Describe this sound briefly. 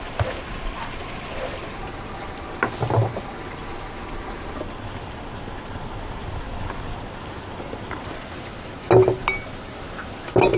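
Food-preparation handling on a table: scattered light knocks and clicks over a soft steady hiss.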